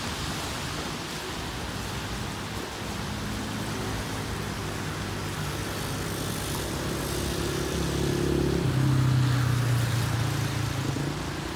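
A passing engine drones over a steady outdoor rush of wind and moving water, building to its loudest about eight and a half seconds in and fading near the end.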